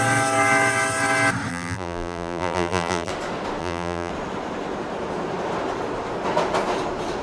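Train horn blaring, cutting off about one and a half seconds in, followed by the steady rumble and clatter of a train running on the rails.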